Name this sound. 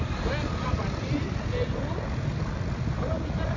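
traffic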